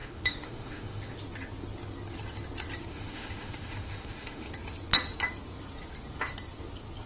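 A metal spoon stirs a thin cornflour slurry in a small glass bowl, with the liquid swishing and the spoon clinking sharply against the glass now and then. The loudest clink comes about five seconds in.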